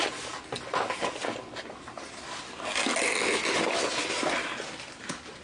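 A small cardboard mailer box being handled and opened by hand: scattered clicks and scrapes of cardboard, with a louder rasping stretch about three to four seconds in as the flap is pulled open.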